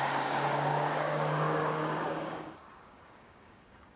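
Mini Cooper convertible's four-cylinder petrol engine running steadily as the car drives by on a mountain road, its note rising slightly, over a broad rush of road and wind noise. The sound cuts off abruptly about two-thirds of the way through, leaving only a faint hiss.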